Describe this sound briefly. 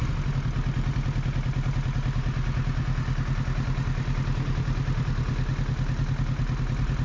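2022 Kawasaki Ninja 650's parallel-twin engine idling steadily with the bike at a standstill.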